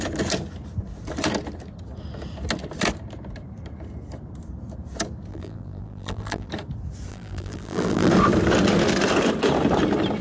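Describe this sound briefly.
Plastic toy side-loader garbage truck and toy wheelie bins handled on asphalt.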